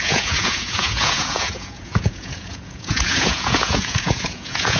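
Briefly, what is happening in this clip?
Crinkling and rustling of foam wrap and a plastic bag being pulled open and unwrapped by hand.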